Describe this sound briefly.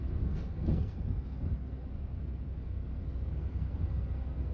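Alexander Dennis Enviro400 double-decker bus on the move: a steady engine drone over a low road rumble.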